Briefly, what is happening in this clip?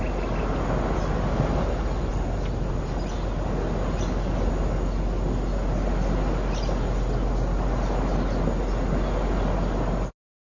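Steady high-pitched drone of insects, with a few faint short chirps scattered through.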